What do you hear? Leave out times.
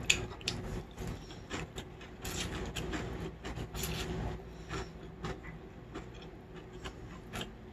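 Eating cold noodles in broth from a stainless steel bowl with wooden chopsticks: the chopsticks click against the bowl between chewing and several slurps.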